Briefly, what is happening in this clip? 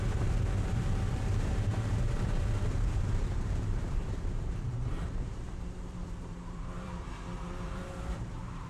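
Spec Miata race car's four-cylinder engine heard from inside the cockpit. It revs up through the gears under full throttle, runs at high revs down the straight.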